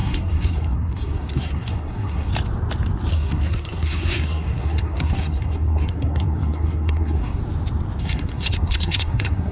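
Close handling noise: rustling, scraping and irregular small clicks as a fish and a plastic lip-grip scale are handled, over a steady low rumble.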